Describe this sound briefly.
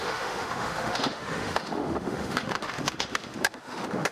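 Skateboard wheels rolling over concrete and asphalt, with sharp clacks now and then as the board is popped and lands.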